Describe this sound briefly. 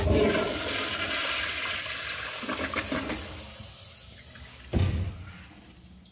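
A commercial toilet's flushometer valve flushing.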